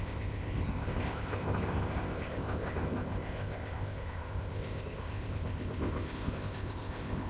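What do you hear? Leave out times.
Freight train's flatcars rolling past: a steady, loud rumble of steel wheels on the rails.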